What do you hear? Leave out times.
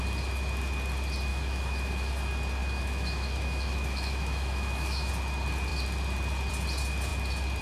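Interior drone of a bus's Cummins ISBe 6.7 straight-six diesel cruising at a steady speed, with road noise and a steady high whine over the low engine note. Light ticks and rattles now and then, and no change in engine pitch.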